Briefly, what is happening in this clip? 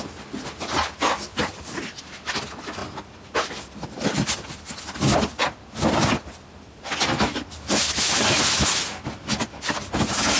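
Unpacking noise from a cardboard box: knocks and bumps as plastic vacuum attachments and hoses are lifted out.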